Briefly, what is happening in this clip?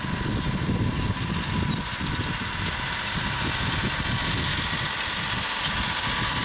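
John Deere 6155R tractor's six-cylinder diesel engine running steadily under the load of pulling a four-furrow reversible mouldboard plough and furrow press through pasture. It passes close.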